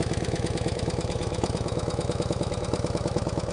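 1949 Harley-Davidson FL Panhead V-twin idling steadily after a cold start, with even, rapid exhaust pulses. A light tapping from the top end runs through it, which the owner puts down to solid lifters.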